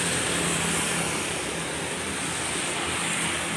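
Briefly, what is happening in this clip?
Steady road traffic noise: an even hiss with a low engine hum underneath.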